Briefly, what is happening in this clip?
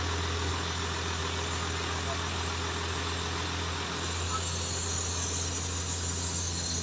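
A lorry crane's truck engine running steadily, as it powers the boom lifting the basket.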